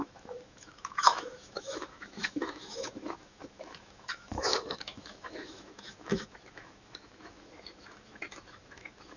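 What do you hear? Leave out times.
Close-miked mukbang eating sounds: a man chewing and biting on a mouthful of rice and spicy porcupine meat eaten by hand, with irregular wet smacks and crunches.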